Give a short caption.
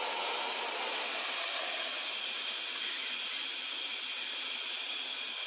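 Compressed-air-driven, explosion-proof wet-and-dry vacuum cleaner running with a loud, steady rush of air as its nozzle sucks oily water out of a tub.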